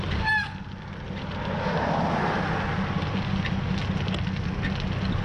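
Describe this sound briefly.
Idling engines of a Chevrolet pickup truck and a queue of stopped cars.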